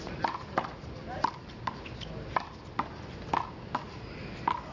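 Rubber handball smacking off players' hands, the wall and the court surface during a rally: a string of sharp smacks, about two a second, some with a short ringing ping.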